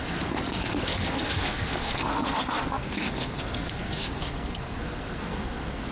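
Young rabbits moving about in a straw-bedded hutch: a run of light rustles and small sharp clicks in the first few seconds, fading after about five seconds.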